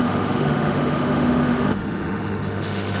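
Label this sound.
hum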